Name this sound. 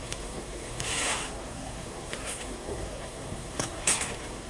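laptop parts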